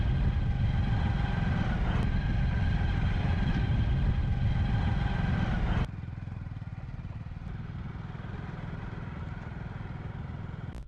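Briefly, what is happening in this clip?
A machine running steadily, with a low rumble under a steady whine.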